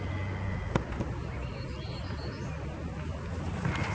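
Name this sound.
sheep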